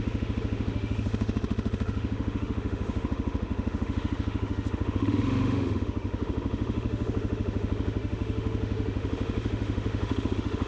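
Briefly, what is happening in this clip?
Suzuki DR-Z400SM's single-cylinder four-stroke engine running as the bike is ridden.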